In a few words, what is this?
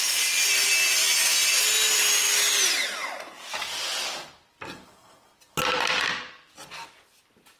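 track saw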